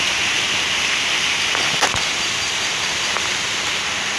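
Steady background hiss, with a few faint sharp clicks: one just after the start, two close together about two seconds in, and one more later.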